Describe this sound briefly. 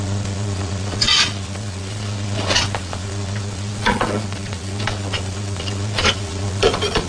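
Handling noise of a search through furniture: scattered clicks and knocks from drawers, a cupboard and a small box being opened and moved.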